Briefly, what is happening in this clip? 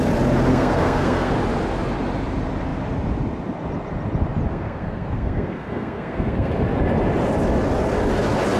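Airbus A319-112 airliner's CFM56 turbofan engines on final approach.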